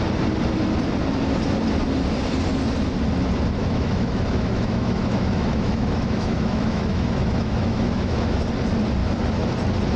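Steady drone inside a Hyundai Universe Xpress Noble coach cruising at highway speed: diesel engine hum with tyre and wind noise, even and unbroken.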